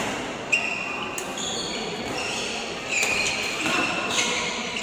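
Badminton doubles rally in a hall: a string of sharp racquet-on-shuttlecock hits, irregularly spaced, with short high squeaks of court shoes on the floor and a background murmur of spectators.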